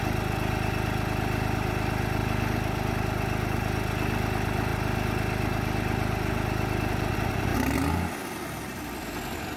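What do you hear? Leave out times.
New Holland 5620 tractor's diesel engine running hard while working a 10-foot rotavator through hard ground.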